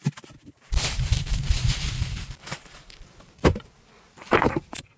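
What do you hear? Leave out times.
Short separate bursts of scraping and rubbing noise, cut apart by spells of dead silence.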